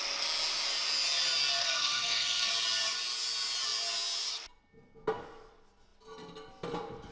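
Angle grinder with a cut-off disc cutting through a steel car exhaust pipe: a steady, loud, high-pitched grinding screech. It cuts off suddenly about four seconds in, leaving a few light metallic knocks and clatters.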